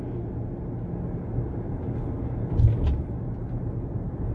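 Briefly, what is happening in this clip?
Steady low rumble of a car's engine and tyres heard from inside the cabin while driving.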